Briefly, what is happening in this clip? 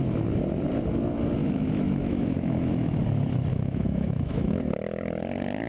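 Dirt bike engine running hard, heard close from the bike itself. Its pitch rises and falls over and over as the rider accelerates and backs off.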